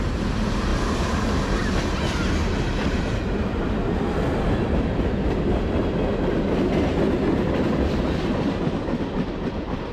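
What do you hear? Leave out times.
Freight train cars rolling past close by: a loud, steady rumble of steel wheels on rail with clickety-clack over the rail joints.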